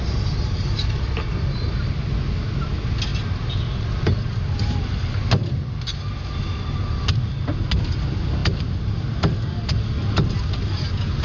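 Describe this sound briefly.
Meat cleaver chopping roast pork on a thick wooden chopping board.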